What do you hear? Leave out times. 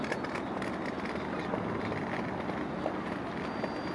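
FMS Yak 130 radio-controlled jet's 70 mm electric ducted fan whining on a fast low pass.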